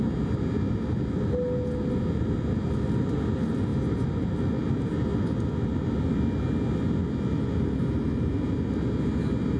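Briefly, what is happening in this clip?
Steady low rumble of an Airbus A320's engines and rushing air, heard from inside the cabin as the airliner climbs after take-off.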